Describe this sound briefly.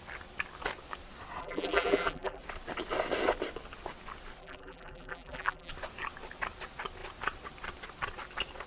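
Close-miked eating of spicy instant ramen: steady chewing and crunching with many small wet mouth clicks.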